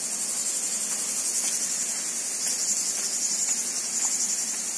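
Insects singing steadily in a high-pitched, finely pulsing buzz.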